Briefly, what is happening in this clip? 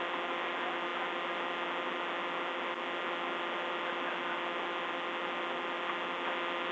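Steady electrical hum with several fixed tones over a hiss, the noise floor of a police car's dash-camera audio system.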